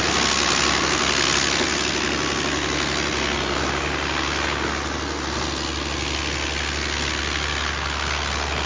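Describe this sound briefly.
Crawler bulldozer's diesel engine running steadily as the machine works its blade through earth and roots.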